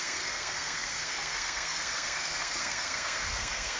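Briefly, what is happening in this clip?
Mountain stream and waterfall: a steady, even rush of running water.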